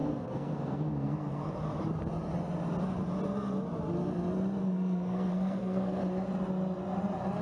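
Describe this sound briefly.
Engines of several old GAZ trucks racing on a dirt track, their pitch rising and falling as they rev, shift and pass.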